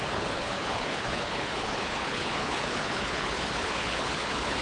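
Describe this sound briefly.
A waterfall's water rushing and splashing in a steady, unbroken hiss.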